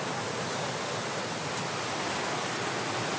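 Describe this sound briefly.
Steady rush of flowing river water: an even hiss with no breaks.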